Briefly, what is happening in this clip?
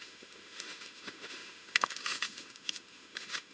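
Wood campfire crackling and popping, with rustling and knocking as the burning logs and embers are poked and stirred with a stick.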